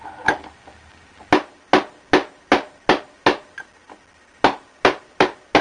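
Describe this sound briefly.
Hammer striking a steel 1/2-inch drive extension used as a punch to drive out the rusted rear drum bearing of a Maytag Neptune front-load washer. A single blow.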